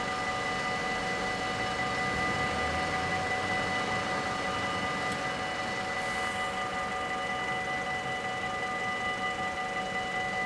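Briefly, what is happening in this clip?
Electric warning bells of a Dutch automatic half-barrier level crossing ringing steadily, several bells together, a sign that the crossing is closed for an approaching train.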